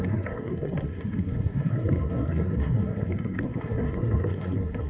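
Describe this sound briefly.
Underwater sound heard through an action-camera housing: a dense, muffled low rumble with bubbly gurgling from a scuba diver's regulator exhaust, and a few faint steady tones above it.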